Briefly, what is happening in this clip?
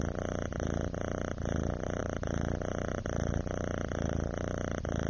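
A domestic cat purring steadily.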